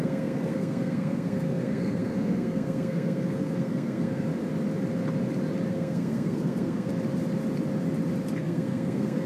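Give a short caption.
Steady engine and airflow noise of an Airbus A319 heard inside the cabin while climbing after takeoff, a low rushing noise with one steady mid-pitched tone held over it.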